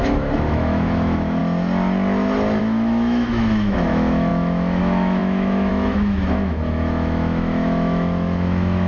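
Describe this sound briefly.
Opel Ascona B rally car engine heard from inside the cabin at stage pace, revving hard and climbing in pitch. The pitch drops sharply at each gear change or lift, several times over.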